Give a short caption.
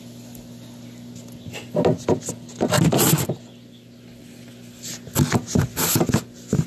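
Plastic cricket container being handled to get a cricket out, rattling and scraping in two bursts of clatter.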